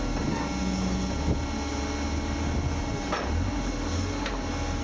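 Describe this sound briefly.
Stone-splitting machine running with a steady hum as its toothed upper blade lowers onto a stone block, with scattered knocks and clicks.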